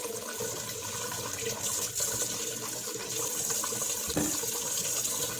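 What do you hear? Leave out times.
Kitchen tap water running into a sink over a whole bamboo shoot being rinsed.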